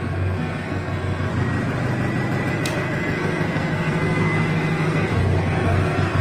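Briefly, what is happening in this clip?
Tractor diesel engine with a newly fitted turbocharger idling steadily.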